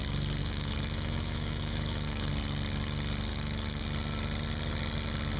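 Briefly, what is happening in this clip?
John Deere 322 garden tractor's three-cylinder Yanmar engine running steadily while pulling a moldboard plow through soil.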